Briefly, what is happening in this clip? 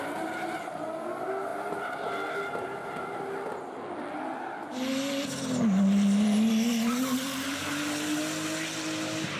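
Drift car engine revving hard, its pitch sweeping up and down with repeated throttle blips, while the tyres squeal and skid.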